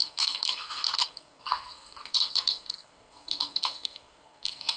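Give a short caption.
Hands handling a small plastic toy figure and a clear plastic capsule: irregular crinkling, rustling and small plastic clicks, coming in short bursts.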